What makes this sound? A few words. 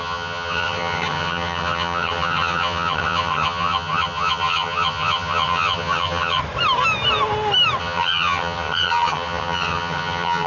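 birds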